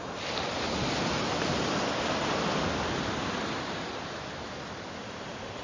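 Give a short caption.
Surf breaking and washing up a dark gravel beach.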